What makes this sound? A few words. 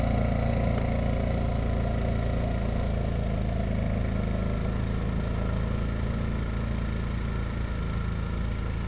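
utility vehicle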